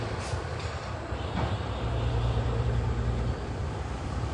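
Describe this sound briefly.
Low, steady rumble of a passing motor vehicle's engine, swelling and easing slightly.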